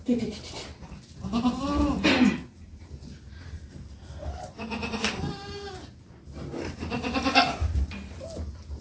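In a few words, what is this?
goat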